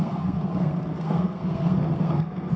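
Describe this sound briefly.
Wind buffeting the microphone of a handlebar-mounted camera on a moving bicycle: a steady, loud rumble with gusty surges, over the hum of tyres rolling on asphalt.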